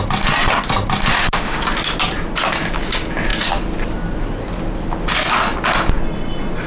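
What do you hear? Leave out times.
A plastic jar of hard dog biscuits being opened by hand, sounding as an irregular run of clicks, crinkles and rattles. The screw lid is worked, the foil seal is picked at and torn, and the biscuits clatter against the jar as fingers take some out.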